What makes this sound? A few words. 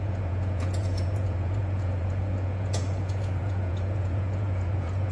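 tongs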